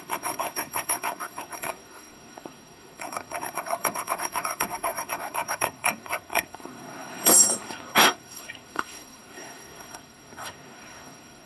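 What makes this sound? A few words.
scriber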